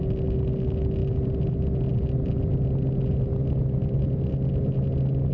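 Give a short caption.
Porsche 997 GT3's naturally aspirated flat-six engine at high revs in top gear, heard from inside the cabin with road and wind noise.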